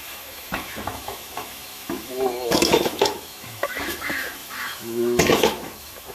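Goats bleating: one call about two seconds in and another near the end, each under a second long. A few light knocks come before the first call.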